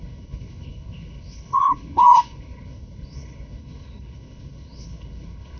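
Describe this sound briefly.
Baby macaque giving short, high coo calls, each a quick rise and fall.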